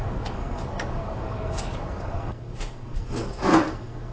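Motel room door being unlocked and opened: a few light clicks from the key-card lock and handle, then a louder noise of the door opening about three seconds in.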